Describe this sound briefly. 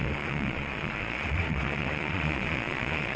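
Sea surf and whitewater washing and churning around a sea kayak, a steady hiss of foaming water with irregular low thumps.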